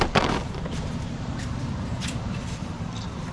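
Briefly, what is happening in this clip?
A few clunks and knocks from the truck's metal utility-body compartments as parts and trays are handled.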